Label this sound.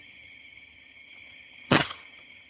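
rifle shot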